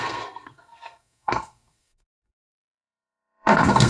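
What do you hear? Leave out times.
Kitchen clatter: a few knocks and clanks of utensils.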